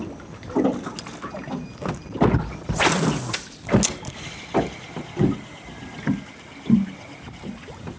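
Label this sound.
fishing reel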